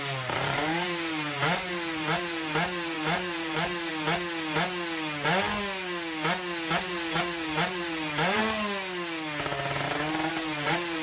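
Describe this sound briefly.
Two-stroke underbone motorcycle engine with an ABRT20 racing exhaust, revved on the stand.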